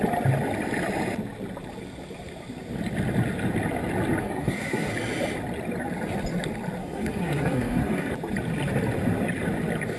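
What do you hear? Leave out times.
Scuba regulator breathing recorded underwater.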